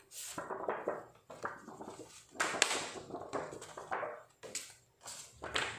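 Stiff sheets of very thick drawing paper being flipped and waved by hand, giving a run of irregular flapping swishes.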